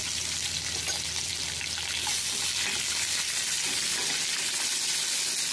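Chopped onions and garlic sizzling in hot oil in a kadai, with a spoon stirring them and now and then clicking against the pan.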